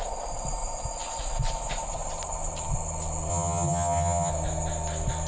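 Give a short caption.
Crickets chirring steadily at night, a constant high-pitched trill, with occasional footsteps and knocks scattered through it.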